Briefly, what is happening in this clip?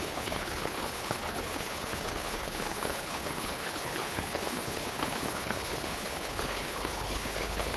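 Steady rain falling on hard surfaces: a dense, even hiss throughout.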